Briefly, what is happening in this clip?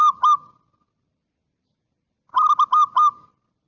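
Lure-call recording of the bird called perkutut bangkok.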